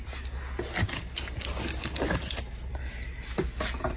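A large cardboard shipping box being handled: scattered light taps, scrapes and rustles of cardboard, a few each second, over a low steady hum.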